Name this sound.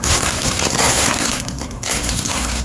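tissue paper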